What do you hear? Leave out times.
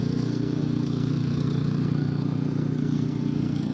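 Remote-controlled gas snowblower's engine running steadily under load as the machine clears and throws snow.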